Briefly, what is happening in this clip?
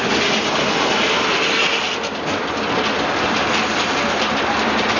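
Steam-engine-driven circular sawmill at work: the big saw blade spins with a steady whine while a log is fed through it on the carriage.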